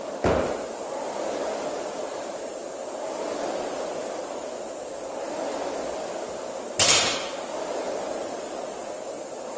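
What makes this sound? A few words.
rowing machine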